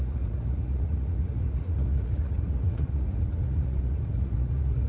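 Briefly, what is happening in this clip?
Car engine and tyre noise heard from inside the cabin while driving on a snow-covered road.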